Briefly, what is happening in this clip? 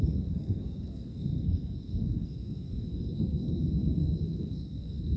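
Low, uneven rumble swelling and fading, with a steady high-pitched insect trill over it.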